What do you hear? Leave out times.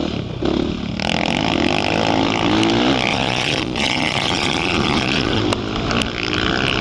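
Dirt bike engine under riding load, its pitch rising and falling as the throttle opens and closes through the turns, with rushing noise over it.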